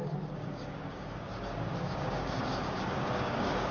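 Marker pen writing on a whiteboard: a run of faint, short strokes that begins about one and a half seconds in.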